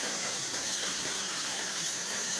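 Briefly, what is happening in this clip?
Fireworks finale barrage: many aerial shells and comets bursting and crackling at once, merging into one continuous dense noise with no pauses between reports.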